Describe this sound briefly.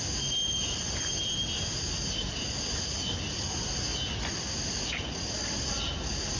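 Insects trilling steadily at several high pitches over a low background rumble.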